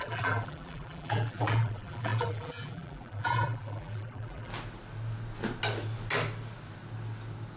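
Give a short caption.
Non-stick kadai being lifted, set down and shifted on a gas stove's metal pan support, with a series of clunks and clinks of pots and utensils, about nine knocks in all, over a low steady hum.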